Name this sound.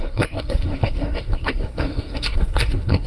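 noodle slurping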